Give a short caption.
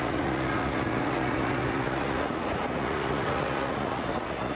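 Motorcycle engine accelerating.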